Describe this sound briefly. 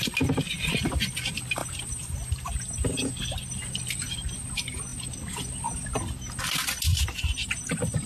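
Small knocks, clicks and water drips and splashes from a small boat as a baited crab line is drawn in by hand.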